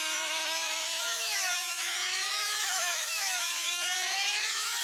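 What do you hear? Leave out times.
Several F2C team-racing control-line model aircraft with 2.5 cc diesel engines running flat out together, a high whine from each.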